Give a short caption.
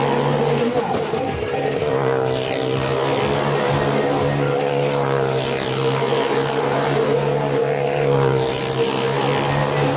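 Motorcycle engine running hard as it laps the vertical wooden wall of a well-of-death drum. Its pitch swings up and down in a steady rhythm with each circuit.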